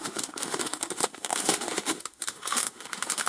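Plastic treat bag crinkling and rustling as it is handled, with many quick irregular clicks and crackles.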